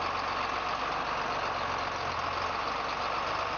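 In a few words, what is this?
tractor engine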